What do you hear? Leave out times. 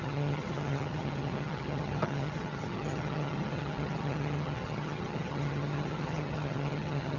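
Steady low mechanical hum, like a fan or ventilation running.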